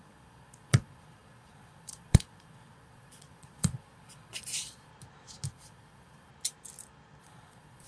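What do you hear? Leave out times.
Small plastic building bricks being pressed together by hand: a string of sharp, separate clicks as the pieces snap into place, about eight in all.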